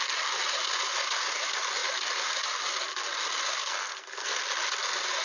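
Drum carder turning steadily as its toothed drums card wool fibre, a dense, even mechanical noise with a brief dip about four seconds in.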